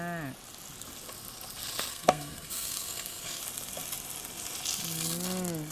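Salmon fillet frying in vegetable oil in a pan over medium heat, a steady sizzle that grows louder about one and a half seconds in. A single sharp knock sounds just after the sizzle picks up.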